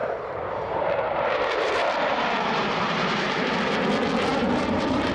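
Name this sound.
jet aircraft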